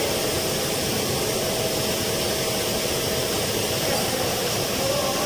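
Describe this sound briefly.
Steady rushing noise of machinery and ventilation running in an equipment room, with a faint thin whine that drops out now and then.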